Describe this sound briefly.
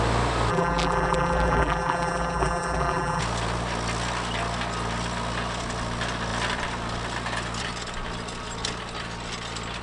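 Fendt 415 Vario tractor's diesel engine running steadily under load while pulling a reversible plough.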